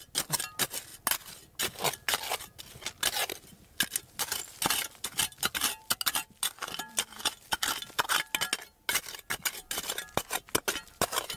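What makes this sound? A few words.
digging tools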